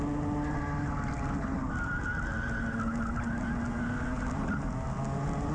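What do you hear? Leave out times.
Rotax two-stroke racing kart engine heard onboard at racing speed, its pitch climbing as it accelerates out of each corner and dropping as it brakes for the next, several times over.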